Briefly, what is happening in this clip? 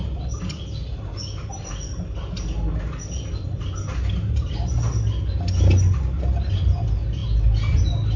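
Finch nestlings cheeping: many short, high squeaky calls in quick succession.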